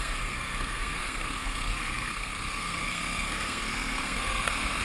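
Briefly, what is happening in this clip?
Kawasaki KLX 250 dirt bike's single-cylinder four-stroke engine running steadily under way, mixed with rushing wind and road noise.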